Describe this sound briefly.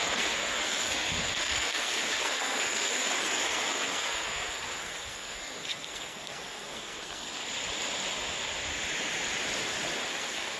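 Small sea waves washing and breaking gently on a sandy, rocky shore.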